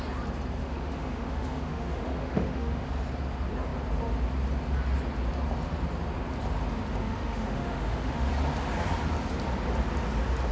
Salisbury, UK - 060 Empty market place
Guildhall Square, Salisbury, UK, 1 March, 12:46